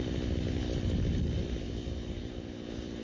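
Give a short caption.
Stihl MS 250 two-stroke chainsaw running at a steady, even engine note.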